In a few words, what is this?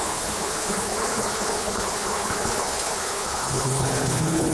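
fly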